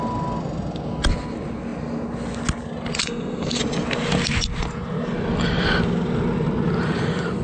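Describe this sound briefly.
Rod, reel and hands at work as a small largemouth bass is brought to the boat and taken in hand: scattered sharp clicks and knocks over a steady low hum.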